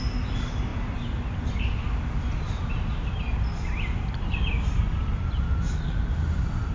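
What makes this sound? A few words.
siren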